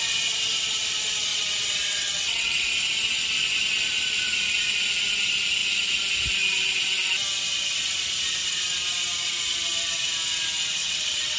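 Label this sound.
bicycle hub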